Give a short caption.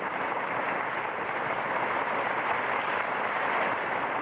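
A steady rushing noise with no pitch, cutting in abruptly and holding at an even level.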